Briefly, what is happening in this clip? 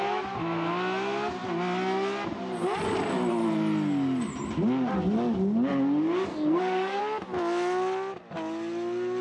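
Porsche 911 rally cars' flat-six engines at high revs, climbing through the gears with quick upshifts and passing close by, the pitch swooping down as each goes past.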